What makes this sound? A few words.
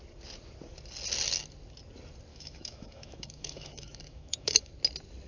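carabiner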